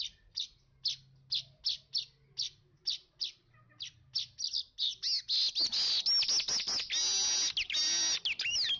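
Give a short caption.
Male golden-headed weaver (manyar kepala emas) singing.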